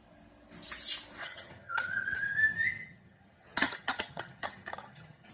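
A puppy whining: one thin whine, rising slightly in pitch and about a second long, two seconds in. Around it, a short loud hiss about a second in and a quick run of clicks and knocks in the second half.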